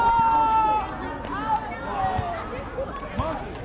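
Court shoes squeaking in short chirps on the indoor court floor as players move between points, with a longer held high tone in the first second.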